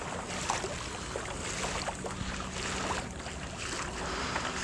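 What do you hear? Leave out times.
Wind buffeting the microphone and water washing around a fishing kayak's hull, with scattered small clicks and knocks.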